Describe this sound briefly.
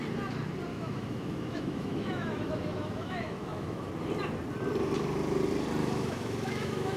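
Street ambience: people talking close by over a steady hum of vehicle traffic.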